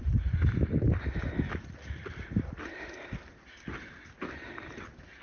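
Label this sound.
footsteps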